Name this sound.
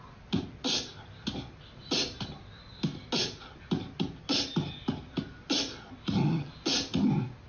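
cat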